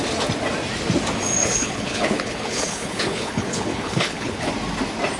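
Passenger coaches running on rails: steady rumble with irregular clacking of wheels over rail joints as a train passes close alongside on the next track. A brief high squeal comes about one and a half seconds in.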